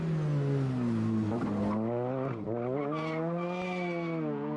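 Rally car engine working through a corner: the engine note falls as the car slows, breaks briefly about two and a half seconds in, then climbs again as it accelerates out of the bend.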